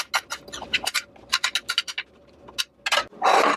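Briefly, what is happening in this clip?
A metal spoon clinks and scrapes against a glass baking dish as halved Brussels sprouts are tossed.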